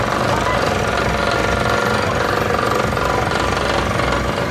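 A steady, loud mechanical drone from a running motor, with a fast rattling over it.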